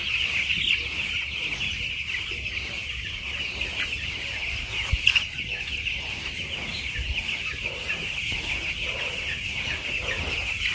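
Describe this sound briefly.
A large flock of chickens calling: a steady, dense chatter of many overlapping high-pitched cheeps and clucks.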